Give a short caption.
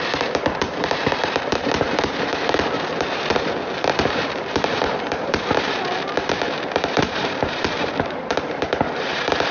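Aerial fireworks display.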